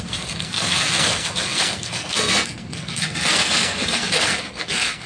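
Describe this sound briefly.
Rustling and crinkling of cloth and plastic packaging as ladies' suits are handled and a packed suit is brought out, in uneven surges.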